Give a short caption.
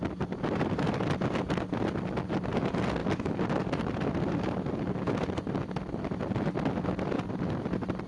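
Motorboat running fast, its engine and the rush of water and wind blending into a loud steady noise, with wind buffeting the microphone.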